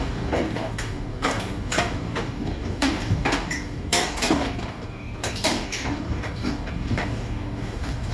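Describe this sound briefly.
Longline fishing boat working its gear.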